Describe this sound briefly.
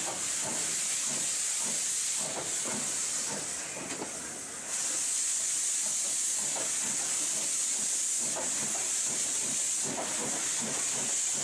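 Two steam locomotives double-heading, a Caledonian 0-6-0 and an LMS Jinty 3F 0-6-0 tank engine, hissing loudly with their cylinder drain cocks open.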